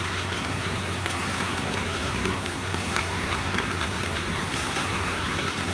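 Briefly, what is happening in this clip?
Electric welding arc burning at 150 amps.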